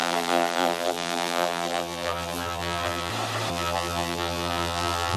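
Pressure washer spraying water onto a ceramic-coated car wheel to rinse off brake dust: a steady hiss of spray, with the machine's motor humming from about two seconds in and winding down with a falling pitch near the end.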